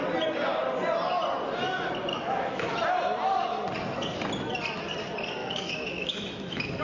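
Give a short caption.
Basketball game sound in a gymnasium: a ball bouncing on the hardwood court among the voices of the crowd and players, echoing in the large hall.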